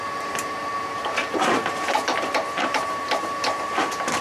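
Light clinks and knocks of small steel machine parts and tools being picked up and set down on a plywood board, scattered irregularly, the loudest a little under two seconds in. A faint steady high-pitched tone runs underneath.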